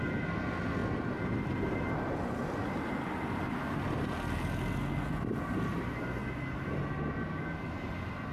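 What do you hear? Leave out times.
Dutch emergency vehicles' two-tone sirens.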